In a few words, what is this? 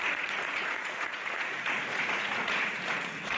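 applause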